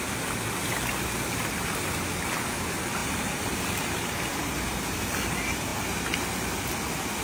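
Steady splashing of shallow water as fish thrash in a cast net being gathered up, with wind rumbling on the microphone.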